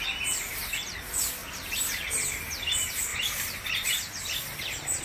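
Many small caged songbirds chirping at once. Their short, quick, falling chirps overlap one another over a steady low background rumble.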